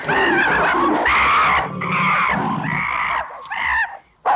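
Ape screaming in a run of high, wavering shrieks while being attacked by a leopard; the cries weaken near the end.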